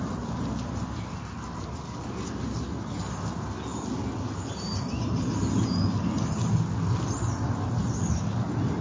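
A herd of guinea pigs chewing and crunching chopped raw vegetables together, a dense, continuous crackle of many small bites, with a few faint high chirps in the middle.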